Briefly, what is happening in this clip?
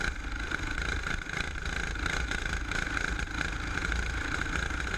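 Racing kart's small single-cylinder engine running continuously, heard close up from on board as the kart rolls out and laps a dirt oval.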